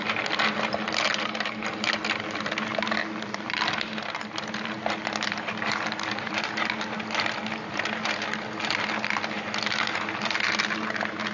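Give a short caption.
Laser-cut wooden Tinkineer marble machine running, with a steady motor-and-gear hum and steel ball bearings clicking and rattling along the wooden tracks and lifts.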